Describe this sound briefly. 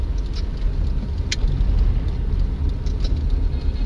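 A car on the move: a steady low rumble of engine and road noise.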